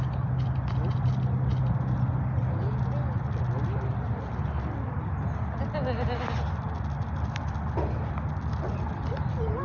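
Indistinct distant voices of players and spectators calling across a soccer field, over a steady low rumble. One sharp click about two-thirds of the way through.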